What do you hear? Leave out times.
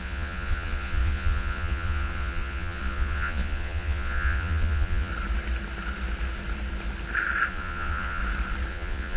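Wind buffeting the microphone while travelling along a paved road: a steady, flickering low rumble over a faint steady hiss.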